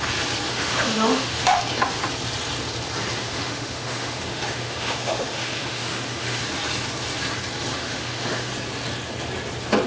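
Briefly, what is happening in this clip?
Ground beef and corn sizzling steadily as they fry in a stainless steel skillet, stirred with a wooden spoon.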